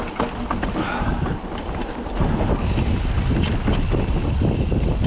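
Mountain bike riding a dirt trail: wind rushing over the microphone, tyres rumbling on the ground, and quick clicks and rattles from the bike. The rumble gets louder a little over two seconds in.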